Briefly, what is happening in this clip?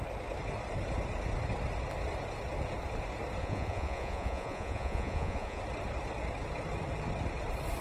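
Steady low rumbling noise.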